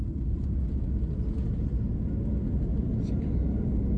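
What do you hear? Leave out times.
Steady low rumble inside the cabin of a jet airliner rolling on the runway just after touchdown, with ground spoilers raised to slow it.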